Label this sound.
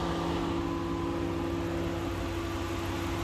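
truck engine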